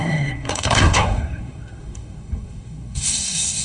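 Microwave oven running with a steady low hum. A short beep sounds at the start, a sharp clunk comes about a second in, and a hiss rises near the end.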